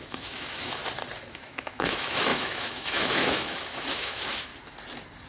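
A sharp knock a little over one and a half seconds in, followed by about a second and a half of crinkling, rustling handling noise.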